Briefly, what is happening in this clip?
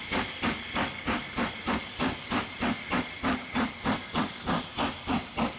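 Steam locomotive working a train toward the listener.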